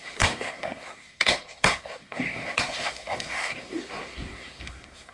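Plastic bottom access cover of a Dell Inspiron N5110 laptop being pressed and fitted into place: several sharp clicks, about four in the first three seconds and one more near the end, with soft handling rustle between them.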